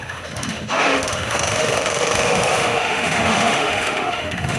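Small engine of a homemade mini tractor running as it drives along towing a loaded trailer; the sound jumps louder about half a second in and then holds steady.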